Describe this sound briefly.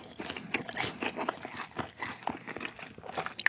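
Close-miked chewing and crunching of Sichuan-style tangsuyuk, the crispy batter of the fried pork crackling in many quick irregular crunches.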